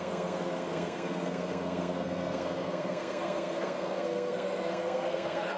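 Formula 1 cars' 1.6-litre turbocharged V6 hybrid engines idling on the starting grid, a steady multi-toned drone. About two-thirds of the way through, one engine's pitch rises as it is revved.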